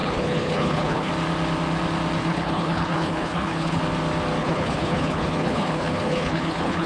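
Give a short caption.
Supercharged, fuel-injected 427 Chevy big-block V8 of a V-drive circle-racing boat running hard at racing speed, heard onboard. Its pitch dips and climbs back several times as the throttle comes off and goes back on through the turns, over steady rushing wind.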